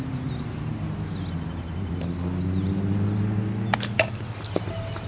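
Outdoor ambience at a softball field: a low, steady drone that slowly shifts in pitch, with faint bird chirps. About three and a half seconds in come two sharp knocks in quick succession, the loudest sounds, around the catcher's throw.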